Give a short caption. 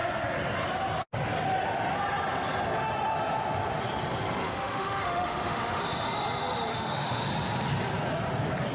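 Basketball game in a large echoing gym: basketballs bouncing on the hardwood court amid the voices of players and spectators.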